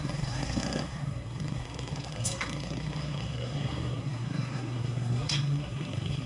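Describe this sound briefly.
Hand hammer striking a red-hot axe head on an anvil, ringing metal-on-metal blows, to reshape and sharpen the heated edge.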